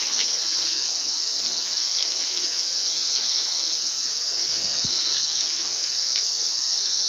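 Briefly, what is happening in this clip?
Steady, high-pitched chorus of insects, with a few brief rustles of maize leaves brushing close by.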